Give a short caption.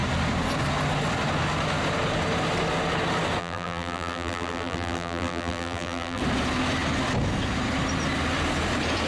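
Heavy construction machine's diesel engine running steadily under load, its pitch drifting up and down a little.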